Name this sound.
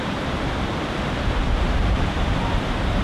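waterfall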